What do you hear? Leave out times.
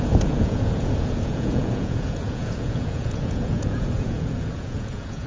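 Thunder rumbling over steady heavy rain.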